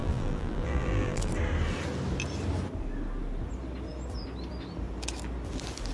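Outdoor park ambience: a steady low rumble with birds calling, a short call about half a second in and high chirps around the middle, and a few sharp clicks.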